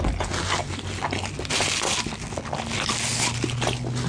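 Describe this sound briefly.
Close-miked chewing and biting of saucy, cheese-topped fries and meat, with many irregular crunches and wet mouth clicks.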